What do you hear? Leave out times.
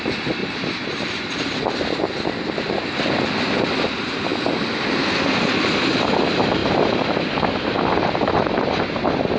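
Freight train of container and tank-container flat wagons rolling past.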